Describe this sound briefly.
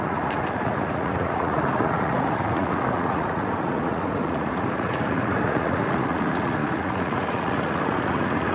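A 7.5-inch gauge ridable miniature train running steadily along its track.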